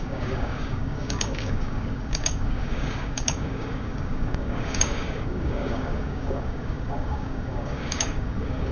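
Computer mouse clicks, about six sharp clicks spaced irregularly, some in quick pairs, over a low steady background hum.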